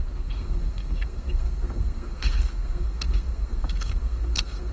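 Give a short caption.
Car cabin noise while driving slowly: a steady low road-and-engine rumble with irregular sharp clicks and rattles from the interior.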